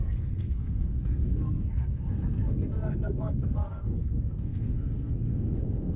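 Scattered distant voices of players and spectators over a loud low rumble that runs throughout.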